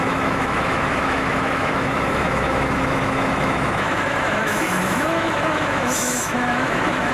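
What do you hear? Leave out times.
Heavy military truck engine running steadily. It starts as a rumbling, wind-blown noise.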